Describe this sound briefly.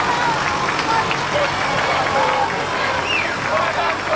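Engine of a truck-built carnival float running steadily as the float rolls close past, under a constant noise of street crowd chatter.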